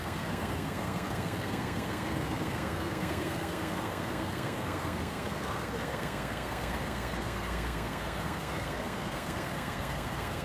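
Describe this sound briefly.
Heavy tropical rain pouring steadily onto leaves and ground, with the low rumble of traffic on the road beyond, including a tanker truck passing.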